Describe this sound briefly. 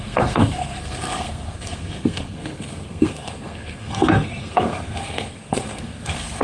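Wooden spatula stirring and scraping through jaggery as it melts in a non-stick kadhai over low heat: irregular scrapes and taps against the pan, with a faint sizzle.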